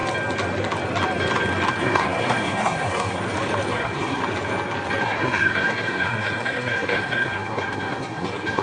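Hooves of galloping horse-drawn fire engines and their wheels clattering over cobblestones in a steady rumbling din, with voices in the background.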